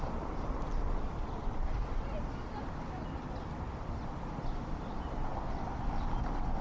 redstart at the entrance to the park